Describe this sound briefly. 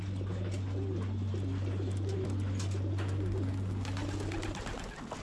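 Racing pigeons cooing continuously at the loft, with a few sharp wing flutters.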